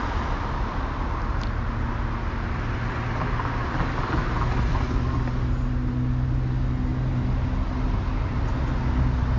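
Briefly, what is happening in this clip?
Street traffic.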